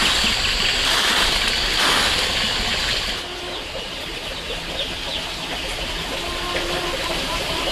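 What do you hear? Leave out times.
A long bundled grass broom sweeping a concrete path.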